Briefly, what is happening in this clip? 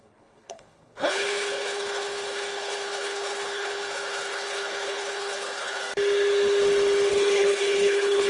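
Homemade PVC-pipe vacuum cleaner driven by a 775 12-volt DC motor, running with a steady whine and rush of air. It is switched off and on several times, and each time it stops the pitch falls as the motor spins down.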